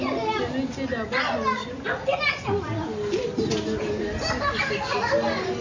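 Several children's voices chattering and calling out at once, high-pitched and overlapping without a break.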